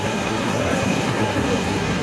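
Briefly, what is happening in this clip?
Large waterfall in heavy flow, water pouring over wide stepped rock ledges in a steady, even rush.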